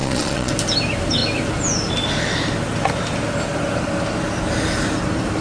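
Small birds chirping in short falling calls, mostly in the first couple of seconds, over a steady low mechanical hum. A few light clicks come as wires are handled.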